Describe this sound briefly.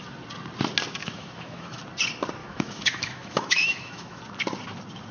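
Tennis rally on a hard court.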